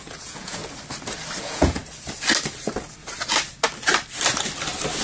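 A cardboard air-rifle box being handled and opened: its flaps pulled and folded back, with irregular scraping and rustling of cardboard and a dull thump about two seconds in.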